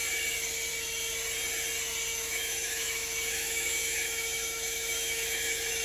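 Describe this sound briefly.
Handheld 12-volt, 150-watt car vacuum cleaner running steadily with a constant whine as it sucks at a car floor mat.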